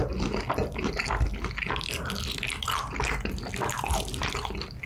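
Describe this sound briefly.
Close-up chewing and crunching of honey-glazed fried chicken.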